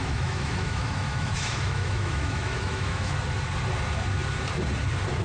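Inside a Swiss S-Bahn train coming to a stop at a station: a steady low rumble with a faint steady hum, a brief hiss about one and a half seconds in, and a single sharp thud near the end.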